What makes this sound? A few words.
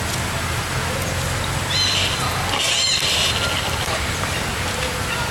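animal call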